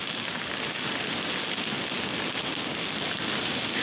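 Thin potato slices frying in olive oil on a teppanyaki griddle at about 180 °C: a steady sizzling hiss with fine crackles, growing slightly louder.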